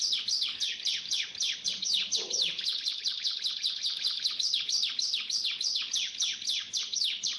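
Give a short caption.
Domestic canary singing a long, fast rolling trill of rapidly repeated high notes.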